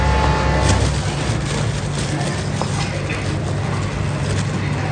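Thin clear plastic bag crinkling and rustling in irregular bursts as pieces of raw meat are dropped in and the bag is gathered and twisted shut, over a steady low hum.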